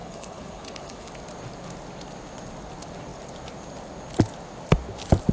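Thick oil-based paint dripping and splattering onto a hard surface: faint scattered ticks, then four sharp splats close together about four and a half seconds in.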